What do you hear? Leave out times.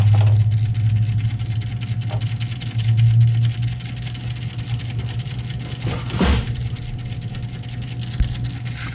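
Clockwork timer of a Toastmaster 1B9 toaster ticking rapidly and evenly over a steady low hum, sluggish in a way the owner puts down to old grease in the mechanism.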